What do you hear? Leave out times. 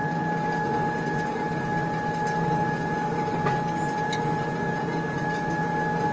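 Treadmill running with its belt moving slowly: a steady motor hum with a thin high whine.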